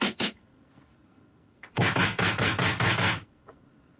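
A snare drum sample triggered repeatedly in the Koala sampler app, about five hits a second: three hits at the start, a gap of over a second, then a run of about eight more. The snare is sounding pitched down, a fault later traced to a pitch setting in the app.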